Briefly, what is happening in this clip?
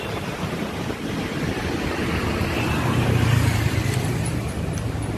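Outdoor road-traffic noise.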